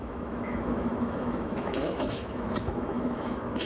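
Steady running noise of a moving road vehicle, with a constant hum and road and wind rumble, and a brief hiss about two seconds in.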